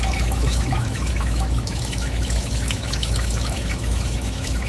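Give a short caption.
Water running steadily from a garden hose, splashing and trickling over a large fish as it is rinsed by hand.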